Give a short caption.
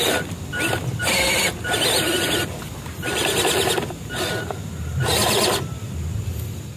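Small electric motor and gear drive of a WPL C54 RC crawler whining in short bursts of throttle, about five spurts, as it climbs over rocks.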